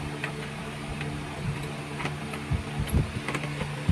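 Light metallic clicks and taps of a wrench and hand tools working on the housing of a jacuzzi blower motor being reassembled, over a steady low hum. A few dull knocks come near the end.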